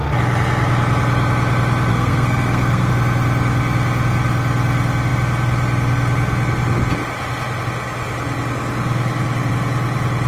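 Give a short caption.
Detroit Diesel Series 60 inline-six diesel of an American LaFrance aerial tower truck running steadily at idle, with a steady whine over the engine hum.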